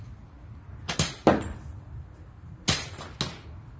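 Dry fallen twigs snapping and crackling as they are gathered off the ground by hand: four short, sharp cracks in two close pairs.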